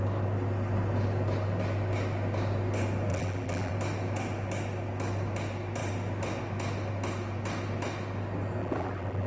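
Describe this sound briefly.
Vacuum homogenizing emulsifier mixer running with a steady low hum.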